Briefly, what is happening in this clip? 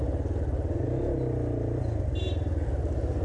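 Motorcycle engine running at low revs as the bike rolls slowly along a street, a steady low throb.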